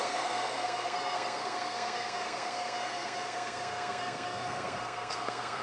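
A steady mechanical hum with one constant whining tone, growing slowly quieter.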